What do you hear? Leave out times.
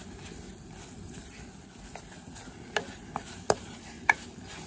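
Fresh green tea leaves being roasted in a hot stone pot, stirred and tossed with a wooden spatula: irregular sharp clicks of the spatula against the stone over a low steady hiss.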